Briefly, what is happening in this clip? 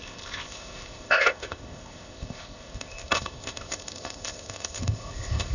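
Water pouring and trickling as nettles are washed in a stainless steel pot.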